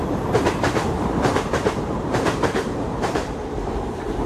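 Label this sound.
train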